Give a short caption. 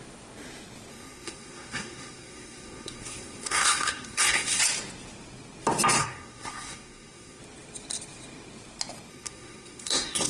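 Hard plastic sand-castle molds clicking and knocking against each other and the tabletop as they are handled.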